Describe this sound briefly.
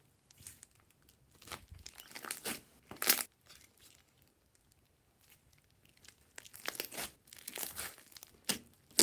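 Hands kneading, stretching and folding a large mass of slime mixed with foam beads, giving bursts of sticky crackling and popping as air pockets break. There are two brief quieter pauses.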